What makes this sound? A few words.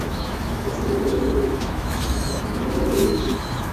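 pigeon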